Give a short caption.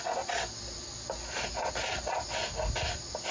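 Steel card scraper shaving the arch of a violin plate: a run of short, quick scratchy strokes on the wood, with a few longer, smoother passes part-way through. This is the final smoothing of the arch after planing.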